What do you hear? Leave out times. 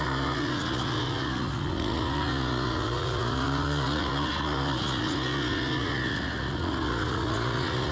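Yamaha TT-R125 dirt bike's four-stroke single-cylinder engine being ridden hard around a dirt track.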